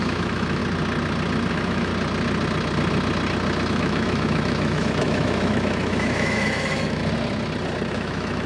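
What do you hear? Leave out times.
Footsteps and knocks on gravel.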